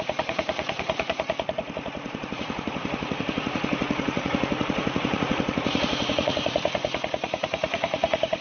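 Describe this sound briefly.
Engine-driven circular saw bench ripping a waru (sea hibiscus) timber, the engine running steadily with a rapid even pulse under the blade's cutting noise, which grows louder and eases off a few times as the cut goes on.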